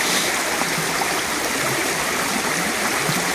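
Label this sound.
stream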